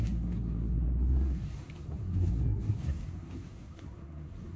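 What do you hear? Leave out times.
Jeep Gladiator engine heard from inside the cab, working slowly over a rocky trail in low gear, its pitch rising and falling with the throttle.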